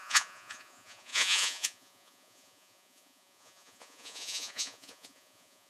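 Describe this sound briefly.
Handling of a switching power supply and its sheet-metal cover being picked up and laid on the bench: three short bouts of scraping and clatter.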